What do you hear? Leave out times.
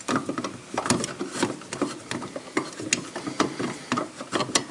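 Rapid small clicks and rattles of fingers twisting plastic wire nuts and handling wires in a dishwasher's electrical junction box, disconnecting the electrical supply. The clicking runs thick and busy.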